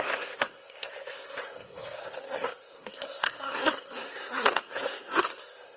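Refrozen ice coated in matcha powder being bitten and chewed right at a clip-on microphone: a run of irregular sharp cracks and crunches as the ice breaks between the teeth.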